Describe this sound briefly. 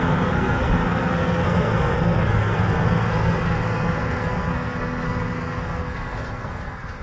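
Cat Challenger 55 tracked tractor's diesel engine running steadily under load as it pulls a disk and packer through the soil.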